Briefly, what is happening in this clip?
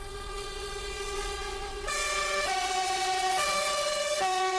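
Truck air horns sounding loudly in long held notes that step up and down in pitch like a tune, with short breaks, over the low rumble of passing diesel trucks.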